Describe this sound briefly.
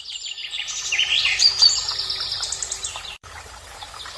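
Songbirds singing.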